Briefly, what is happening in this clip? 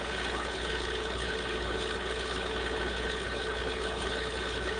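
Truck-mounted borewell drilling rig running steadily while drilling, its engine noise loud and unbroken.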